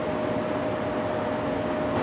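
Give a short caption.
Paint booth's Dayton exhaust blower running steadily: a constant rush of air with a steady whine over it.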